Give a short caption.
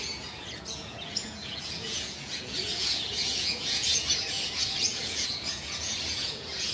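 Many parrots chirping and squawking together in a steady, busy chatter of short high calls.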